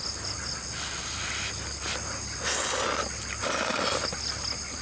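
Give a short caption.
Slurping and eating instant noodles.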